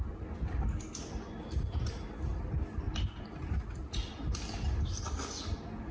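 Eating sounds close to the microphone: chewing and mouth smacking, with scattered soft clicks and thuds of hands working food on the plates.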